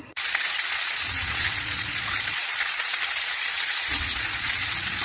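Pieces of duck sizzling in butter in a frying pan: a steady, loud hiss that starts suddenly just after the beginning. A low hum comes in twice underneath.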